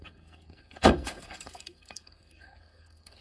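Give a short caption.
Car window glass being struck and breaking.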